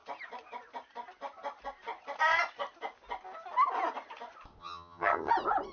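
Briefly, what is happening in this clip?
Sheep bleating in a series of short calls.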